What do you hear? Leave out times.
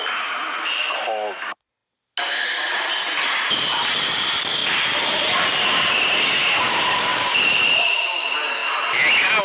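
Pickup basketball on a hardwood gym floor: a ball bouncing under players' shouts and chatter, echoing in a large hall.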